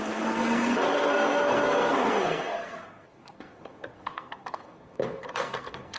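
Countertop blender motor grinding rolled oats into powder: it climbs in pitch as it speeds up, runs at full speed, then winds down and stops about two and a half seconds in. It is followed by a few clicks and knocks as the jar is unlatched and lifted off the base.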